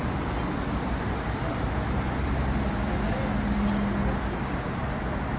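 City street traffic noise: a steady wash of road and vehicle sound, with a low hum swelling and fading around the middle, as of a vehicle passing.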